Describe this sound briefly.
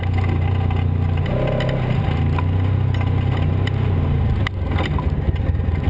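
Polaris RZR XP 900 side-by-side's parallel-twin engine running steadily as it drives over a rocky dirt trail, with scattered knocks and rattles from the chassis.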